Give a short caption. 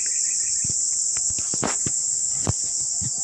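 Steady, high-pitched insect chorus that runs without a break.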